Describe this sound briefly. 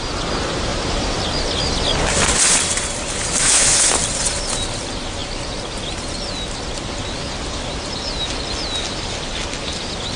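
Open-field ambience: faint songbird chirps over a steady wind hiss.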